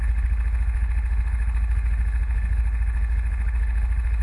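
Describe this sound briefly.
Go-kart engines idling steadily.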